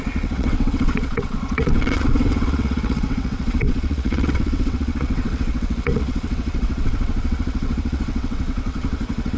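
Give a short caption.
Single-cylinder four-stroke trail bike engine running at low, steady revs while riding a rough bush track, with knocks and clatter from the bike going over bumps and rocks.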